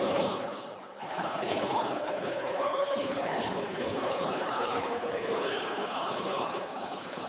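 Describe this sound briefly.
Volleyball rally in an indoor sports hall.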